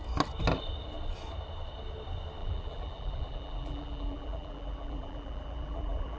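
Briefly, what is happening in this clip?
Turbo Direct GTX3586R turbocharger's compressor wheel spun up by hand and left freewheeling.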